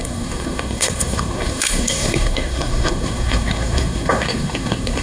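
Close-miked chewing of a fried chicken wing: wet mouth sounds and finger-licking with a scatter of sharp, crunchy clicks, the loudest about two seconds in.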